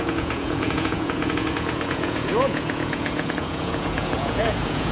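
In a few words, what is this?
rain and traffic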